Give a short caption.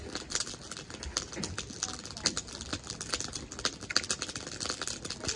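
Spinning fishing reel being cranked, a fast, irregular clicking rattle, as a brook trout is reeled in to the bank.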